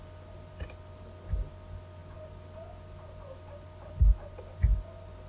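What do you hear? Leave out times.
Steady electrical hum broken by five short, dull, low thumps.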